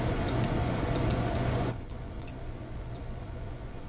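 Computer mouse clicks, about a dozen scattered irregularly, over a steady hiss and low electrical hum from the recording setup. The hiss is louder for about the first two seconds, then drops.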